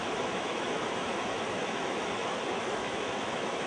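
A steady, even rushing noise with no pitch or rhythm.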